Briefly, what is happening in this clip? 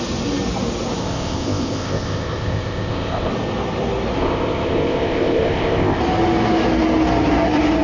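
Hankyu 9300 series electric train pulling into the platform, its rumble growing louder as it draws alongside.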